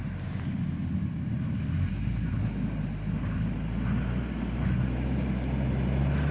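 UAZ Patriot SUV's engine running as it drives through snow toward the listener, getting steadily louder as it comes closer.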